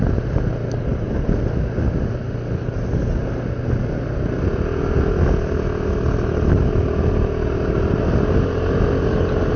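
Motorcycle engine running and wind noise while riding at a steady road speed; about halfway through a steady engine hum comes in.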